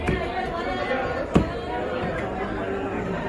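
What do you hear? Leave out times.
Butcher's cleaver striking through fish onto a wooden log chopping block.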